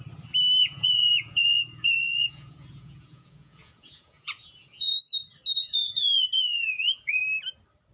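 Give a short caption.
Oriental magpie-robin singing loud, clear whistled phrases. Three long notes slide downward in pitch, and between them comes a run of short repeated whistles.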